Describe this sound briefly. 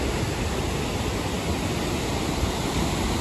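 Heavy sea surf breaking below a cliff: a steady rush of waves and foam, with wind buffeting the microphone.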